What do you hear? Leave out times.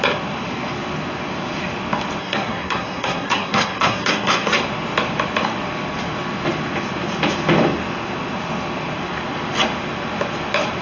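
Palette knife scraping and dabbing thick oil paint onto canvas.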